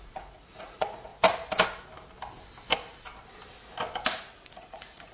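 Irregular sharp clicks and taps of a screwdriver and screws against the plastic case of a Timex Sinclair 1000 computer as it is screwed back together. About half a dozen clicks, the loudest pair about one and a half seconds in.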